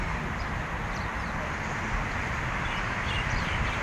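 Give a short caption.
Common mynas calling, with short harsh calls coming several times over a steady background hiss.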